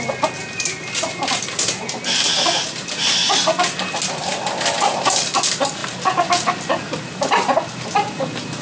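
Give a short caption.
Fighting-cock roosters clucking in many short, scattered calls, with rustling and sharp knocks as a woven bamboo cage is lifted and a rooster is handled.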